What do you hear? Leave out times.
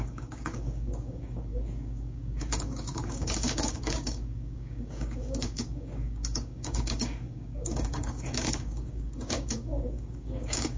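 Typing on a laptop keyboard: irregular runs of keystroke clicks broken by short pauses, over a steady low hum.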